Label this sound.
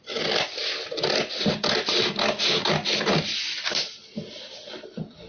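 scissors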